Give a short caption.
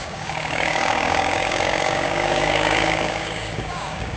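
Wind buffeting the microphone in loud, uneven gusts while moving fast down a snowy ski slope.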